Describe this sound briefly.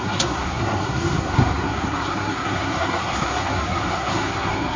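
A steady low engine-like drone with faint held tones, running unchanged throughout.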